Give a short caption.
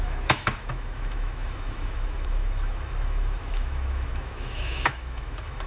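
Handling noise from a laptop's bottom case being moved about on bubble wrap: scattered clicks and a few brief crinkling rustles over a steady low rumble.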